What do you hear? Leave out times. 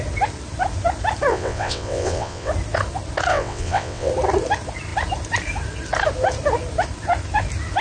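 A Natal spurfowl and a Smith's bush squirrel feeding on grain scattered on a tree stump.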